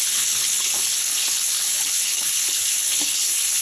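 Chopped garlic, onion and tomato sizzling in hot oil in a metal wok, with a metal spatula scraping and tapping against the pan every second or so as it stirs; the sharpest tap comes a little past halfway.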